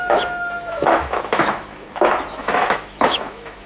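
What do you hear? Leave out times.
Birds calling repeatedly.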